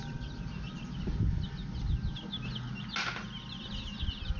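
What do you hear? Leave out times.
A brooder full of baby chicks peeping constantly, a dense stream of short, high, falling cheeps. A few sharp knocks sound over it.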